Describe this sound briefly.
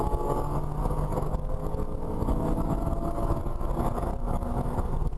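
Porsche Cayman R's 3.4-litre flat-six engine heard from inside the cabin under hard track driving. It rises and falls in pitch as it accelerates.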